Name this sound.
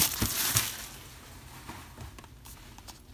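plastic wrap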